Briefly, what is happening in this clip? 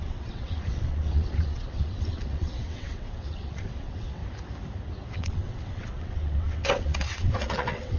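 Outdoor background: a steady low rumble, with a few faint clicks and short chirp-like sounds.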